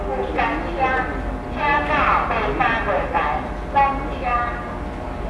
Zhongzhou Station - Waiting
in the Platform, Station broadcast messages, Train traveling through, Construction noise, Sony ECM-MS907, Sony Hi-MD MZ-RH1